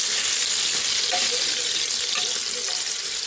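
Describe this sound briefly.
Diced calabresa sausage and smoked pork loin frying in oil in an aluminium pot: a steady, dense sizzle with a few sharp ticks scattered through it.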